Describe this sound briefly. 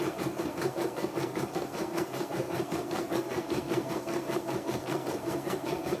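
YOKO portable computerized embroidery machine stitching at a steady, fast, even rhythm without stopping. It is on a test run for its thread-break / presser-foot sensor error.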